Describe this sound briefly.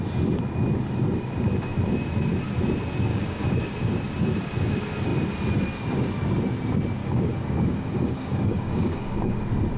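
Car driving slowly over a rough country road, a steady low rumble broken by irregular jolts from the road surface. A faint thin high whine runs through most of it.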